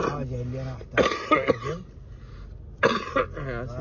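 Coughing, in two bouts about a second in and again near the end, between stretches of a person's voice.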